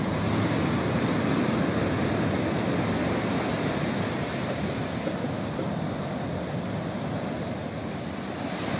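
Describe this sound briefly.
High-tide surf: waves breaking and washing up the beach in a steady rushing noise.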